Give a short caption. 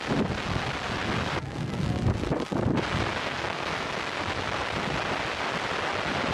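Wind buffeting the camera's microphone: a loud, steady noise that briefly drops away a few times.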